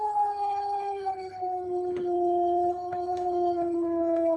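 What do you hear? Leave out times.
German Shepherd howling.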